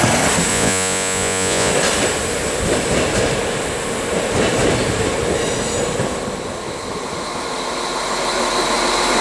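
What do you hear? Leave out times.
RA3 diesel railbus running past close by, its engine hum and its wheels clattering over the rail joints.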